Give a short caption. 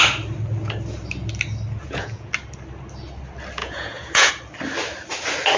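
Small flat screwdriver scratching and clicking against the corroded connector pins and metal housing of an electric power-steering rack's control module: a string of light scrapes and ticks.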